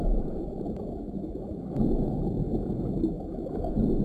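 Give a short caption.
Muffled, low rushing and gurgling of water, uneven, with irregular deep thumps.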